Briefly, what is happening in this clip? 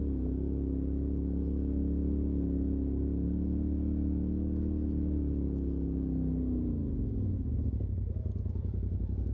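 Polaris RZR side-by-side engine heard from inside the cab, running steadily while driving the trail.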